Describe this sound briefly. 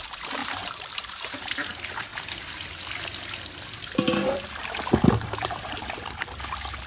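Running water trickling and splashing as potatoes are rubbed clean by hand under it.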